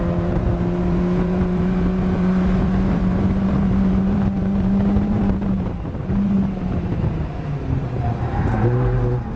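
Fun Cup race car's engine heard from inside the cockpit, held at steady high revs along a straight. About five and a half seconds in it lifts off as the car brakes hard from about 88 to 40 mph, and the engine note then falls and changes in steps, as on downshifts into a corner.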